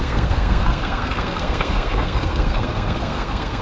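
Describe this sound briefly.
Wind rumbling on the microphone over a steady hiss of outdoor noise, with a few faint ticks.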